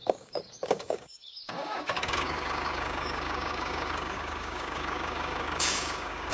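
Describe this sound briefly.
Engine sound of a heavy vehicle for a toy tractor.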